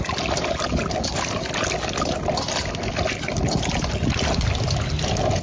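Hands washing a basin of earthstar mushrooms in a stainless steel bowl: water sloshing and splashing, with many small clicks and knocks as the hard round mushrooms rub against each other and the metal.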